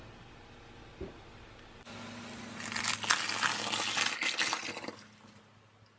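Empty eggshells cracking under a car tyre: a dense, crunchy crackle starting about two and a half seconds in and lasting a couple of seconds before dying away, over a low steady hum.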